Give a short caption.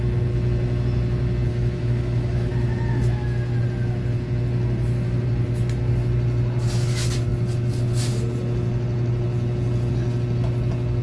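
Steady whirring hum of a hair dryer blowing air through a pipe into a homemade waste-oil burner stove.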